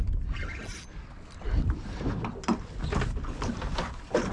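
Wind rumbling on the microphone aboard a small boat at sea, with water slapping the hull and a few sharp knocks in the second half.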